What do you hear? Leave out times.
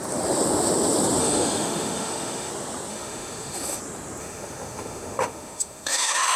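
Sea waves breaking on a sandy beach.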